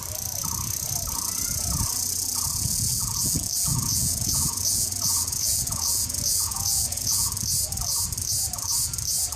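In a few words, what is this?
bird and insects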